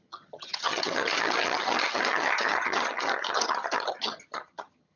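Audience applauding, starting about a second in and thinning to a few last scattered claps before stopping near the end.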